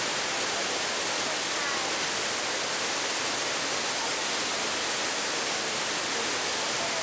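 Water released through the open spillway gates of a large concrete dam, pouring down the dam face in a massive torrent and crashing below: a loud, steady rush with no let-up.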